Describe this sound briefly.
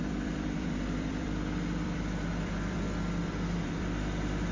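Kubota B2650 compact tractor's three-cylinder diesel engine running steadily as the tractor drives up and approaches, growing gradually louder as it comes close.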